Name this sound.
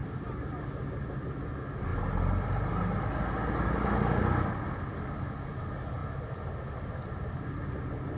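boat engine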